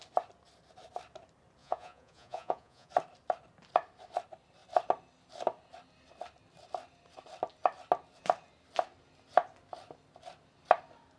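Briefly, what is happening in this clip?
Kitchen knife dicing an onion on a wooden cutting board.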